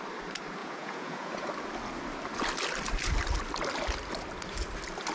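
Steady rush of a flowing creek, with one sharp click early and a run of irregular clicks and rustles through the second half.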